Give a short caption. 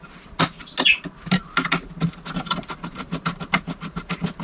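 Scattered small clicks and light taps from hand-disassembling a laser engraver: a hex key working screws loose and small screws and parts being handled and set down, with a few brief squeaks.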